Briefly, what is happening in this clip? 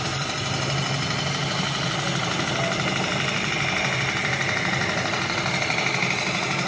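Steel sickle blade being sharpened against a spinning motor-driven abrasive disc: a steady motor hum under a continuous grinding hiss of metal on the wheel.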